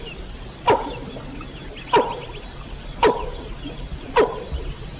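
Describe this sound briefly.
Recorded rail (mandar) call used as a hunting lure.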